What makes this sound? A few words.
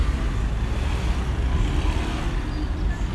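traffic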